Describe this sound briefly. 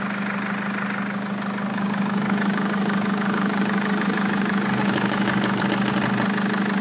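Mercedes-Benz OM611 2.2 CDI four-cylinder common-rail diesel from a Sprinter running steadily at idle.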